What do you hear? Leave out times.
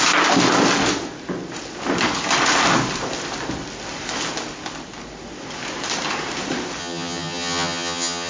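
Soil poured from a plastic container into a clear plastic storage box, with a gritty pouring rustle. Scattered knocks and thumps follow as the plastic containers are handled.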